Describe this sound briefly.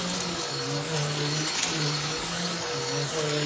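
Vacuum cleaner running on a shag rug.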